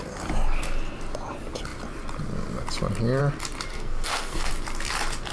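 Trading-card pack wrappers crinkling and rustling in irregular bursts as packs are torn open and cards are handled, loudest about half a second in. A brief voice-like sound comes about halfway through.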